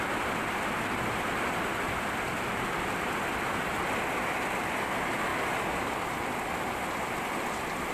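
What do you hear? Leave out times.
Heavy monsoon rain falling, a dense steady hiss that swells a little now and then.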